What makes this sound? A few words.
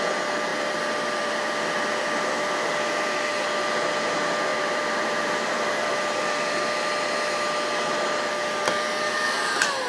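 heat gun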